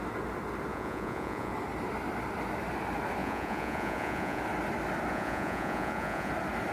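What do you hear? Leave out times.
Tractor-driven maize sheller running steadily under load as corn cobs are fed into its hopper, over the Belarus MTZ-50 tractor's diesel engine driving it. It makes a loud, continuous mechanical din.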